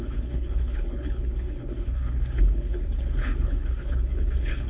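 Water lapping and splashing just below a camera held close to the surface of a moving craft, with short irregular splashes over a steady low rumble.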